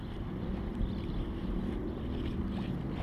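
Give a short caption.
Low steady outdoor rumble of wind on the microphone.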